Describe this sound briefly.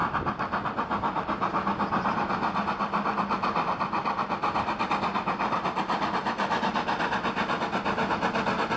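BR Standard Class 4MT 2-6-0 steam locomotive working a train, its exhaust beating in a rapid, even rhythm as it approaches.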